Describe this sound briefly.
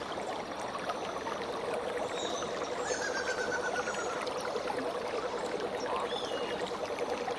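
Shallow mountain river rushing over pebbles and stones: a steady wash of flowing water.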